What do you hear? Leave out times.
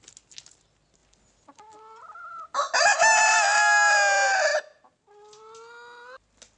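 Roosters crowing, among them a White Leghorn.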